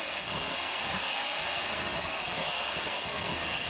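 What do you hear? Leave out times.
Electric hand mixer beating cake batter in a plastic bowl.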